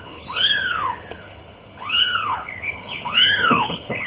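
Two-week-old kittens mewing: three high, thin cries that rise and fall in pitch, about a second and a half apart. These are the panicky calls of newborn kittens taken out of their nest box.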